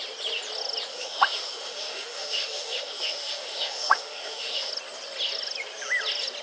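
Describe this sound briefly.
Bush ambience of insects and birds.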